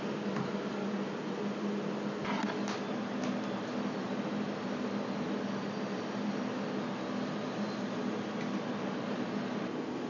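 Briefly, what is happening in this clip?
Steady mechanical hum of a running stainless-steel ice cream machine.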